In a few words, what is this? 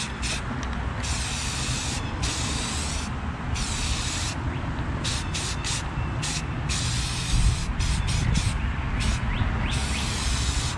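spray paint can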